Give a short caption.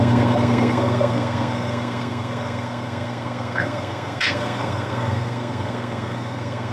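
Jet JMD-18 mill-drill's spindle running a half-inch carbide end mill at about 1600 RPM with a steady hum.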